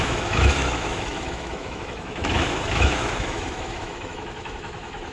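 Hero CBZ Xtreme's 150 cc single-cylinder four-stroke engine idling, with the throttle blipped twice, near the start and about two and a half seconds in. The engine has a freshly rebuilt top end with a new piston, valves and rocker, and is running smoothly.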